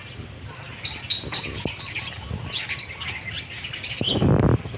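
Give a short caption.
Birds chirping in short, scattered calls.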